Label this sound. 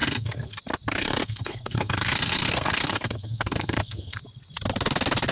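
building work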